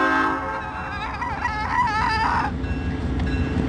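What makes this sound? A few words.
train horn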